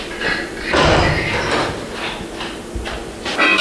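A wooden door bangs shut about a second in. Near the end, a metal pot lid clanks and rings briefly as it is lifted off a stainless steel cooking pot.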